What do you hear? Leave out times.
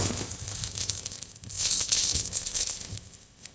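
Fabric of a cat tunnel rustling and crinkling in irregular bursts as it is handled and pushed against.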